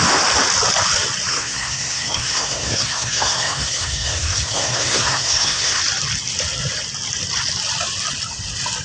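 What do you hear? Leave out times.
Small sea waves washing and splashing over flat shoreline rocks, with water swirling and trickling off them.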